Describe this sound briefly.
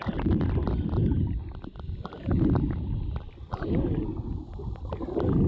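Muffled underwater water noise picked up by a submerged camera: irregular low rumbling surges and gurgles of water moving around the camera, with scattered sharp clicks and knocks.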